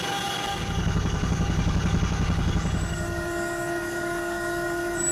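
CH-47 Chinook helicopter in flight, heard from inside the cabin: a steady drone with several steady whining tones, and a rapid low throbbing between about one and three seconds in.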